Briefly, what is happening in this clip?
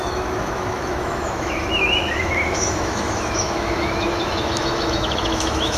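Small songbirds chirping and singing fast trills over a steady outdoor background hiss.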